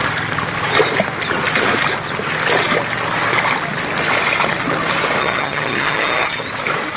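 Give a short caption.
Heavy monsoon rain and floodwater flowing over a flooded street: a steady hiss with splashing, and a low hum underneath.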